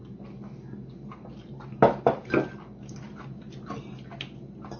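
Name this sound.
fork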